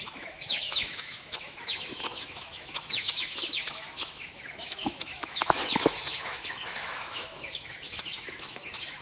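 Small birds chirping over and over in short, quick falling notes, with a few sharp clicks about five seconds in.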